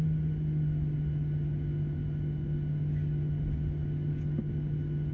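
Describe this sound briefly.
Airliner cabin noise while taxiing: a steady drone of the aircraft engines and cabin air.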